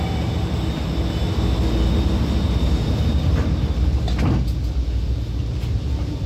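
Alstom Movia R151 metro train's sliding passenger doors closing, the door-closing beeps stopping just after the start and a single thud about four seconds in, over the train's steady low hum.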